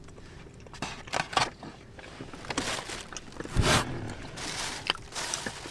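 Soft eating and handling sounds: a brownie being chewed and a foam takeout container being handled, a scatter of small clicks and rustles with a louder rustle about three and a half seconds in.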